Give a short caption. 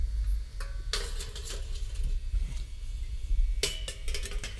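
Stainless steel grill grate handled and set onto the steel bowl of a smokeless charcoal grill: metal clanks and scrapes.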